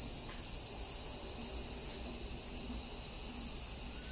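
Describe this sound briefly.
Steady, dense chorus of insects, a continuous high-pitched hiss with no break, over a low rumble.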